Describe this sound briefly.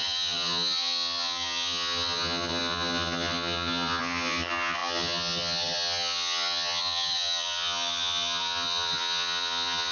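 Curtis Rave 90 radio-controlled nitro helicopter flying aerobatics: its small glow engine and rotors give a loud mechanical buzz whose pitch keeps rising and falling.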